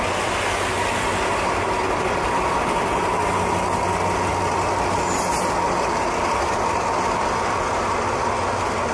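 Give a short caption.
Alsthom diesel-electric locomotive hauling a freight train, approaching and passing.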